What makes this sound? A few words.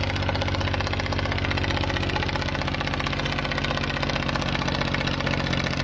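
diesel engine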